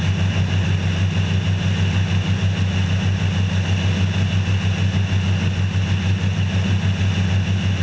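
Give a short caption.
Bass boat outboard motor running steadily at speed, a loud even drone with a rush of wind and water over it.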